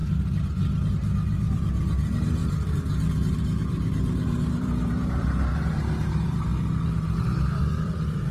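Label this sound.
car engine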